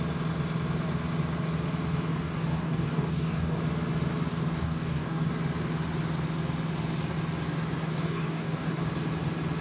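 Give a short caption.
A truck engine running steadily at a constant speed, driving the PTO hydraulic system of an ANFO bulk-mixing auger unit, which is under pressure.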